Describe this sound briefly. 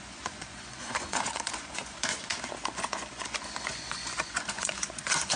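Clear plastic clamshell packaging of a slide dimmer handled and pried open by hand: irregular crinkling, crackling and sharp plastic clicks, in several bursts.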